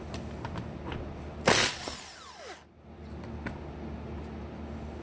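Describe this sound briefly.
A few light metal clinks.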